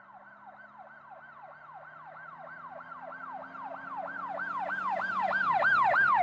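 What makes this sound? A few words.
siren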